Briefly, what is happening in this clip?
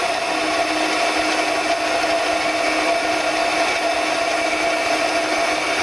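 A small bench metal lathe running steadily, its motor and gearing giving a steady hum and a high whine, while a tool cuts the internal thread in a steel adapter.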